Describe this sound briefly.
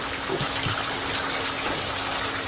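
Steady rushing of running water.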